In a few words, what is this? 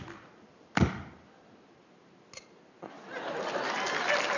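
coins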